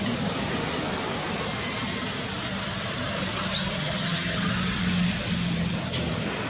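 Steady low rumble of engine noise, like passing traffic, which is the loudest sound. Over it come brief high-pitched squeals from a young long-tailed macaque, about four seconds in and again about six seconds in.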